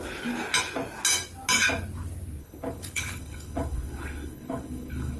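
Metal spoon clinking and scraping against a ceramic plate while scooping rice: a few sharp clinks in the first two seconds, then lighter scattered taps.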